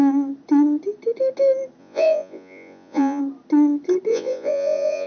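A person vocalizing a tune in short sung syllables, the pitch hopping up and down, ending on one held higher note.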